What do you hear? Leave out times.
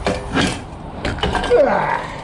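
Metal hand tools being handled: a series of short clinks and knocks as a socket and adapter are fitted together, with some low muttering.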